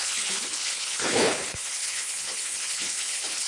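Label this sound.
frying onions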